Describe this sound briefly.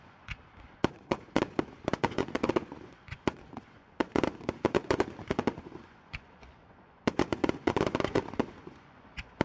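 Aerial fireworks display: shells bursting in rapid clusters of sharp bangs and pops, with short lulls between volleys.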